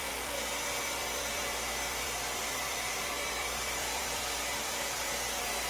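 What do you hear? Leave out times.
Handheld hair dryer running steadily, a continuous rush of air with a faint high whine over it.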